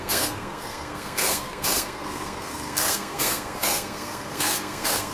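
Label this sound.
spray adhesive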